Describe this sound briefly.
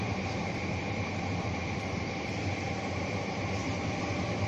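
Steady low rumbling background noise with a faint constant high whine, unchanging in level throughout.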